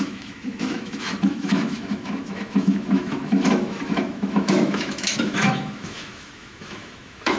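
Screwdriver backing out the sheet-metal screws of a Williams direct-vent furnace's control door: a run of small scratching clicks and metallic ticks, then a sharp knock near the end.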